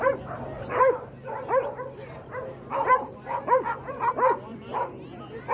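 Kelpies barking and yelping in short, high, excited calls, two or three a second and at times overlapping, from more than one dog.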